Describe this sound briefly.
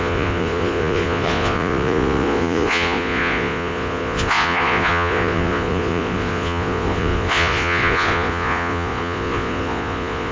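Sharp cracks of baseball ball impacts at irregular intervals, roughly a dozen, each with a short echo, over a steady low background noise around the ballpark.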